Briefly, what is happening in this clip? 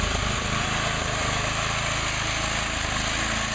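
Engine of a Sears Custom 7 garden tractor, rebuilt as an off-road mud mower, running steadily as the tractor is driven over rough dirt trail.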